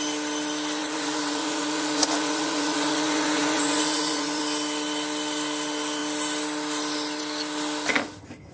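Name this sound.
bandsaw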